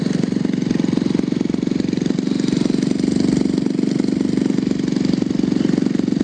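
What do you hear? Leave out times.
DLE-111 twin-cylinder two-stroke gas engine of a 100cc RC Yak running steadily on the ground with a fast, even firing beat.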